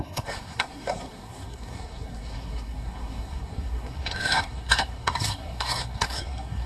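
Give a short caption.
Kitchen knife chopping on a plastic cutting board.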